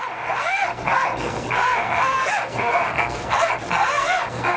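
Electric drill on the crankshaft pulley bolt cranking a VW 36 hp air-cooled flat-four by hand. The drill motor's whine rises and falls in pitch again and again as it labours to turn the engine. The engine does not fire.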